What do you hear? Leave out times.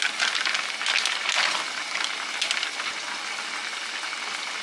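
Braised chicken in sauce sizzling in a frying pan as vegetables are tipped in and stirred with a wooden spoon.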